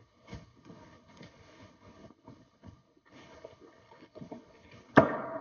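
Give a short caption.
Soft shuffling, rustling and footsteps in a church as the altar server moves about the altar, with scattered small knocks.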